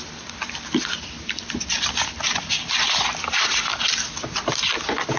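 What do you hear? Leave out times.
Paper pages and card tags of a handmade junk journal being handled and turned: a series of soft, short paper rustles and flicks.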